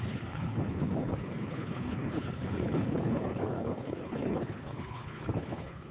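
Heavy wind noise on the microphone from a moving vehicle, with the vehicle running underneath. It fades out near the end.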